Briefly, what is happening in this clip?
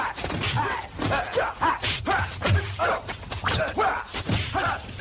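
Kung fu film fight soundtrack: a rapid run of dubbed punch and kick impact effects, mixed with the fighters' short shouts and grunts.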